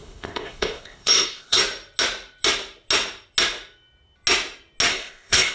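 Hammer striking a manual impact screwdriver to break loose the Phillips screws on a centrifugal clutch: a few light taps, then about nine sharp, ringing metal-on-metal blows, roughly two a second, with a short pause just after the sixth.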